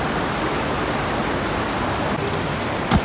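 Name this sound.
river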